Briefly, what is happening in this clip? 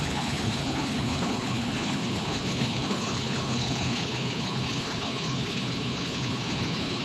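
Portable forced-air space heater running with a steady roar and low rumble.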